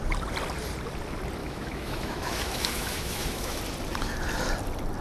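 River water running and lapping at the bank, with wind rumbling on the microphone.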